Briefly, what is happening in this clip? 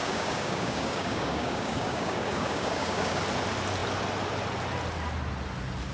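Sea surf washing on a shore.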